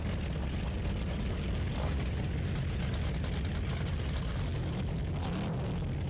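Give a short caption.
Powerboat engines running: a steady, loud low drone with a rushing hiss over it.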